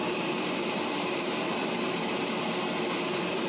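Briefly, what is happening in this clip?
Pet grooming stand dryer blowing air in a steady rush, with a faint steady whine in it.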